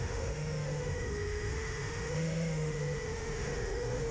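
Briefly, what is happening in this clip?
Stingy V2 FPV quadcopter's brushless motors and propellers whining in flight, the pitch swinging up and down with throttle punches.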